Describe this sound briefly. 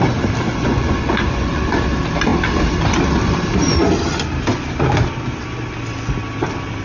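McNeilus rear-loader garbage truck's diesel engine idling while trash cans are tipped into the hopper, with several sharp clanks of cans against the hopper.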